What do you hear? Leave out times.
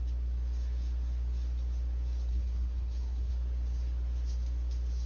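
A steady low hum, with faint scattered rustles and light clicks of baseball trading cards and card packs being handled.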